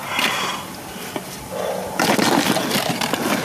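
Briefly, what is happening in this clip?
Loose stones and gravel clattering and scraping as a hand sifts through the rubble, with a few sharp clicks of stone on stone.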